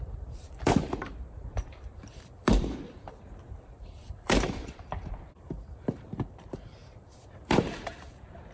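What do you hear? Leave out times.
Axe splitting firewood rounds.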